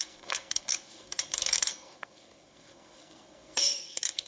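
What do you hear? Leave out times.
Torque wrench on a socket, tightening truck lug nuts to 140 foot-pounds in a cross pattern: runs of quick ratchet clicks as the handle is worked, broken by short pauses as the wrench moves from nut to nut.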